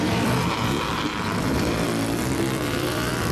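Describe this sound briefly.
Straight-piped exhausts of old lowered Japanese cars revving hard as they pull away at low speed, the engine note climbing and dropping again and again as one car after another blips its throttle.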